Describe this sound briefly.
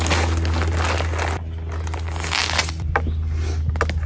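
Garden soil poured from a plastic bag onto a layer of straw, with the bag crinkling and rustling and the soil sliding out.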